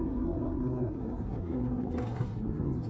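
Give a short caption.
Car engine and road noise heard from inside the car while it drives down a winding mountain road: a steady low rumble with an engine hum that rises and fades now and then, and a few short clicks.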